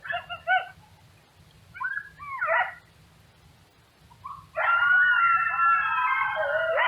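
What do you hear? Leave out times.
A pack of coyotes yipping in short broken calls.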